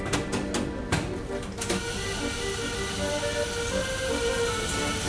A soundscape piece made of field recordings in the area, encompassing the subway station, the ferry boat harbour, the street market, the cafes...It goes from downtown Lisbon to Principe Real